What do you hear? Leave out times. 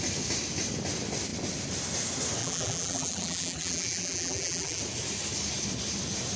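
Covered hopper cars of a BNSF freight train rolling past, a steady rumble with the clickety-clack of wheels over rail joints and a continuous high hiss from the wheels on the rails.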